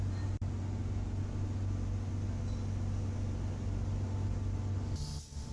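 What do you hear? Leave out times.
Compressed-air spray gun hissing steadily as it sprays a coating onto brake shoes, over a steady low hum.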